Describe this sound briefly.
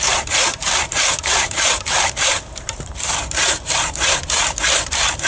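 Homemade frame bucksaw with a hemlock-stick frame cutting through a log.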